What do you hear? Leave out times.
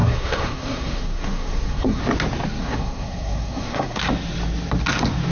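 Old iron shackles and their chain on a wooden door frame being handled.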